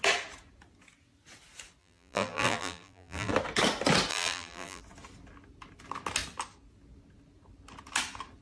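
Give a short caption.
Plastic clicks and knocks as the Shark HZ600C stick vacuum's dust cup is fitted and handled.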